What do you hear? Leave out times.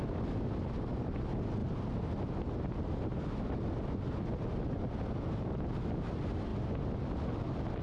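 Steady wind and road noise of a car driving at highway speed, heavy at the low end and unchanging throughout.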